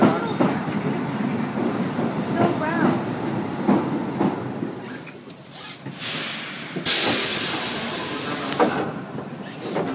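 Tobu electric commuter train standing at the platform with passengers' voices around it. About six and a half seconds in comes a loud burst of compressed-air hiss from the train, lasting nearly two seconds.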